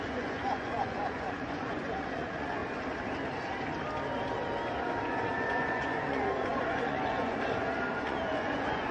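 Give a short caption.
Large ballpark crowd cheering and applauding, with scattered shouts and voices.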